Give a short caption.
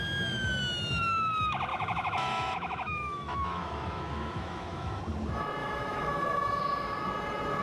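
Sirens from RC model fire truck sound modules.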